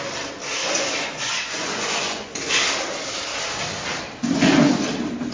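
Scraping and knocking from hand plastering of a wall, a trowel working wet plaster, with a louder burst about four seconds in.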